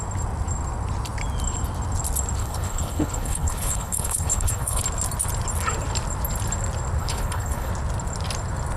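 Two dogs running in play on grass, their collar tags jingling in a flurry of light clicks as they dash close by, from about two to five and a half seconds in. A steady low rumble runs underneath.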